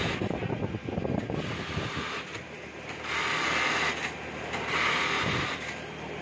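Industrial sewing machines in a garment workshop, running in bursts of about a second at intervals of a few seconds, over a steady machine hum.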